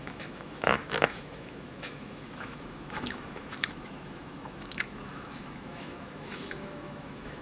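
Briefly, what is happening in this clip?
Close-up eating sounds: soft bread and cream being chewed with wet mouth clicks, broken by scattered sharp clicks and short rustles as a plastic knife cuts a roll cake on its plastic tray.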